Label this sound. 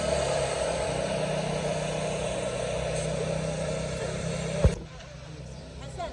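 motor hum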